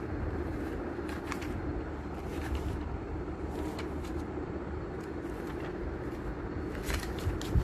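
Paper pages of a book being turned by hand: several short, crisp rustles, with a cluster of them near the end, over a steady low hum.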